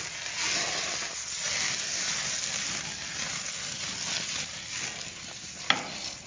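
Chunk of beef fat sizzling steadily as it is rubbed with tongs across a very hot gas-grill grate to oil it. Two short sharp clicks near the end.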